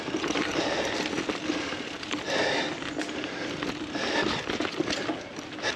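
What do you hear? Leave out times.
Mountain bike riding a dirt trail: tyres rolling over the ground with a steady low hum and frequent rattles and knocks as the bike bumps over roots and rocks.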